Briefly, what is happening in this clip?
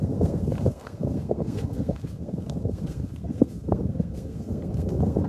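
Footsteps walking across a dry, stubbly field, under a low, rising-and-falling rumble of wind on the microphone.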